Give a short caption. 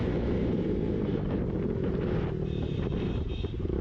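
KTM RC sport bike's single-cylinder engine running under way, its pitch rising and falling again and again as the rider speeds up, changes gear and slows in town traffic.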